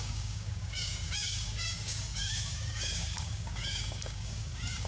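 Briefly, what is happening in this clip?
Baby macaque crying.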